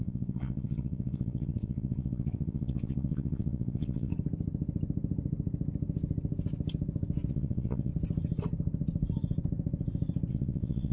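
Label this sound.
engine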